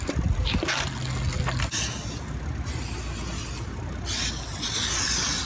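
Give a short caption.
WD-40 aerosol hissing as it is sprayed onto a bicycle chain.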